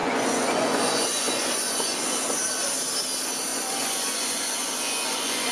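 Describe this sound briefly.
Railway station sounds of commuter trains.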